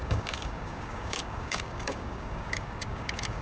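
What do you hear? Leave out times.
Metal hive tool prying and tapping at a wooden beehive as it is opened.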